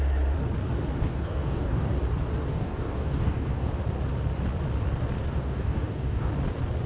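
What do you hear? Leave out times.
Steady drone of a C-130H's four Allison T56 turboprop engines heard from inside the aircraft, with a strong deep hum underneath.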